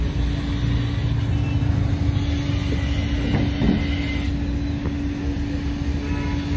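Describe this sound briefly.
A steady low hum over background noise, with a few faint knocks and clicks from a plastic car accelerator pedal assembly being handled and fitted.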